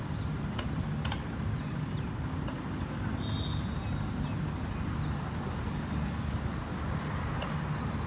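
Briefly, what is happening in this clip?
Steady low outdoor rumble.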